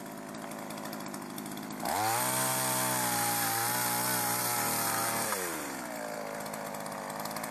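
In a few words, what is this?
chainsaw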